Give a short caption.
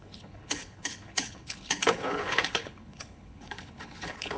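A person slurping and chewing spicy instant noodles close to the microphone.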